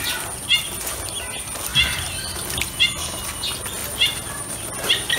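Pekin ducklings peeping: short, high calls that bend downward, about once a second.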